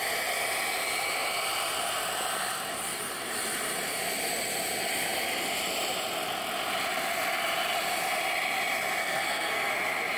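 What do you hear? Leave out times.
Small gas turbine engine of a radio-controlled model helicopter running with a steady jet whine and rushing hiss, pitch gliding up and down as the helicopter flies about.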